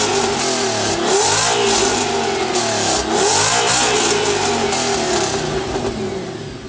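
Audi S6's 5.2-litre V10 engine with custom exhaust headers and an X-pipe, revved several times while stationary, the pitch swooping up and falling back with each blip. It then runs steadily and fades near the end.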